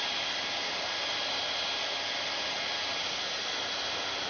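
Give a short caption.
Panasonic hair dryer running steadily: an even rush of blown air with a faint steady whine from its motor, the rush changing a little a few times as the dryer is moved around the head.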